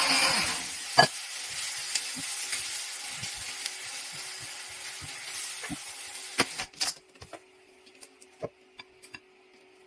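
Fish pieces sizzling in sauce in a small electric pot. The sizzle is loud at first and dies away after about a second. Then come scattered sharp clicks of chopsticks against the pot as the pieces are lifted out, with a faint steady hum underneath.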